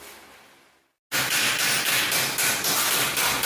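After a brief cut to silence about a second in, a metal scraper strikes and scrapes against a plastered wall in quick strokes, about four a second, taking off flaking old paint.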